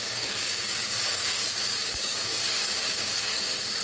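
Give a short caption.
Jujubes frying in hot oil in a wok, sizzling with a steady hiss as a spatula stirs them.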